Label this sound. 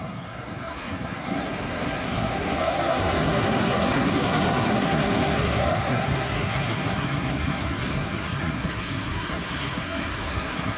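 freight train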